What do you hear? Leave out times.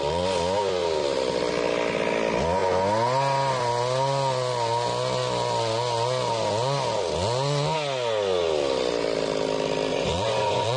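Stihl two-stroke chainsaw cutting into a wooden block.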